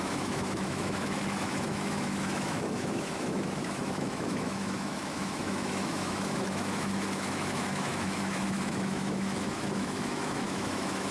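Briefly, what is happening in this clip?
Small motorboat's engine running at a steady speed, with a constant rush of water and wind noise over it.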